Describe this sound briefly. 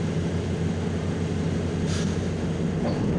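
A MAZ-105 articulated city bus on the move, heard from inside.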